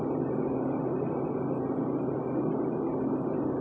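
Steady room noise with a low, even hum, and no distinct events.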